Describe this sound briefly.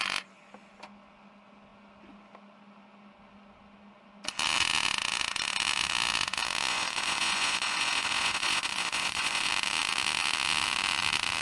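Wire-feed welder arc running steadily with a dense hiss as a bead is laid along a steel snowmobile ski to build up a new wear rod.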